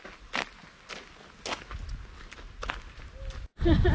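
Footsteps on a gravel track, about two steps a second, with a low rumble building from about halfway; the sound drops out briefly near the end.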